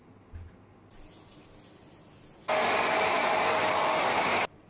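Hair dryer blowing for about two seconds, starting and stopping abruptly, with a steady hiss of air and a faint hum from its motor.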